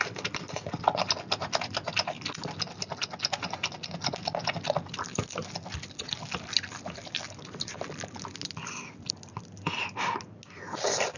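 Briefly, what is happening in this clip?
A person eating instant noodles: slurping them up and chewing with wet, smacking mouth sounds, with irregular bites throughout.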